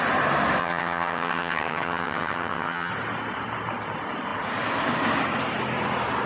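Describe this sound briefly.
Road traffic.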